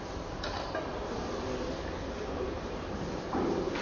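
A metal paddle stirring thick grain mash in a stainless steel brew pot, with scraping and a sharp clink against the pot about a second in, over steady background noise.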